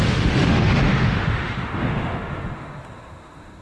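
An explosion, like a bomb going off, its rumble dying away over about three seconds.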